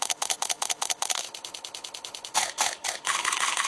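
Crisp crunching as a raw green garden vegetable is bitten and chewed close to the mouth, about five crunches a second at first. About one and a half seconds in, the crunching gives way to a short steady hum. Near the end the chewing resumes, denser and more continuous.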